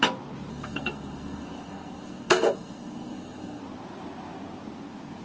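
Sharp metallic clinks of hand tools and small metal engine hardware being handled: two near the start, a couple of fainter ones about half a second in, and a louder clatter about two seconds in. Under them runs a steady background hiss.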